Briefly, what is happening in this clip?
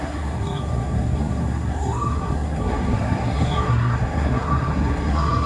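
Steady low rumble of vehicle traffic.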